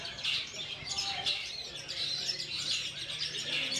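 Long-tailed shrike (cendet) singing a dense, unbroken run of rapid chirps and twitters.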